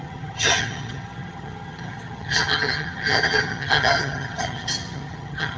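A person gasping and breathing hard in several short, breathy bursts, most of them bunched together in the middle, over a steady low hum.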